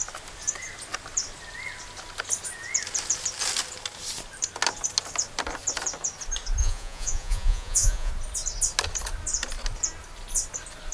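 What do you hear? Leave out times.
Birds chirping steadily in woodland.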